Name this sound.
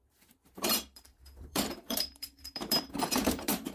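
metal parts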